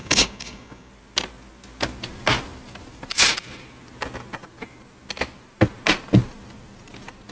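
Scattered clicks and taps of a small screwdriver and screws on a Dell Inspiron 3493 laptop's plastic bottom cover as the cover screws are undone. There is a short scrape about three and a half seconds in, and the sharpest clicks come about two and a half and six seconds in.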